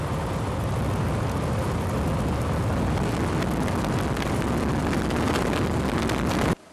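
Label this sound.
wind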